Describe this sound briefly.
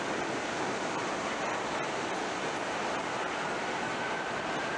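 New York City subway train running along the platform: a steady loud rumble and rattle of wheels on rail.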